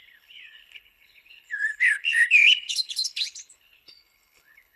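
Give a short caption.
Common blackbird singing.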